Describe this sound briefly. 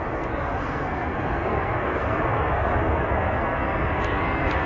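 Airliner's engines running loud and steady, a deep rumble under a broad rush of noise.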